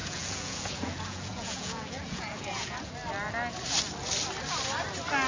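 People talking at a busy market stall, with short bursts of plastic bags rustling.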